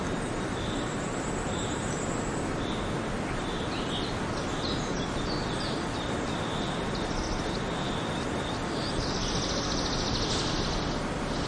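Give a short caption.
Steady open-air background noise, an even hiss, with scattered high chirps now and then.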